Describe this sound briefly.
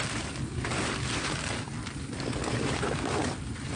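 A white sack rustling and crinkling as it is handled and opened, in irregular rustles with a few sharper crumples.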